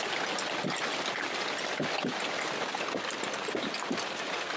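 Steady rain falling, with scattered irregular taps.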